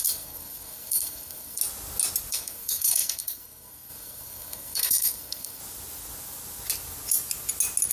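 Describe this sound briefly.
Small metal parts of an electric-motor accessory drive bracket clinking and tapping as they are handled and fitted by hand around the pulleys, in scattered sharp clicks.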